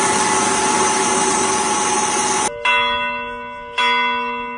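A steady noise with a faint tone runs for about three seconds and cuts off suddenly. Then a church bell strikes three times, about a second apart, each stroke ringing on and fading before the next.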